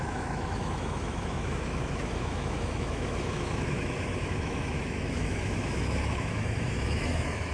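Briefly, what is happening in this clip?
Road traffic passing: a steady rumble of car engines and tyres.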